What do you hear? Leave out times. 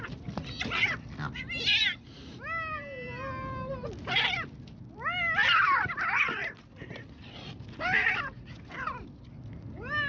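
Two cats in a fighting standoff, yowling and caterwauling.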